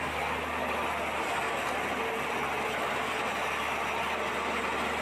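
Steady, low engine-like drone with a hiss over it, from a toy wheeled excavator driving through shallow water.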